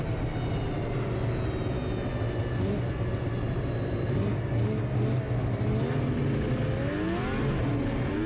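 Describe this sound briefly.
Two-stroke snowmobile engine running hard, its pitch rising and falling as the throttle is opened and eased off again and again.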